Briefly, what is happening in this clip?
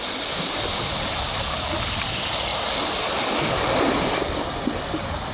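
Sea waves washing in over a pebble beach and against a stone seawall, a steady rush of surf.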